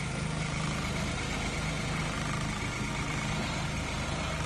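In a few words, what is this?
trencher engine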